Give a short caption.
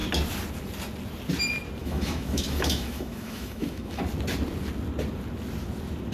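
Low rumble with a series of sharp metallic clanks and knocks from a box truck's cargo box as freight is loaded.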